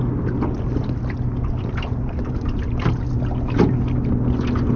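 A 36-volt Minn Kota Ulterra 112 electric trolling motor hums steadily as it holds the boat on spot lock. Small water slaps against the hull and wind noise run under it.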